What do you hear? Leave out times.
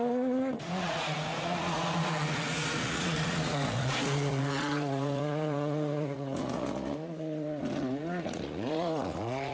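Several rally cars driven hard along a gravel stage one after another, their engines revving up and falling back through quick gear changes, with the tyres scrabbling on loose gravel.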